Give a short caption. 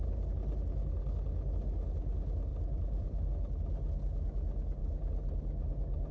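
A 4WD winch truck's engine running at steady low revs while the truck wades slowly through deep floodwater: a loud, deep, even drone.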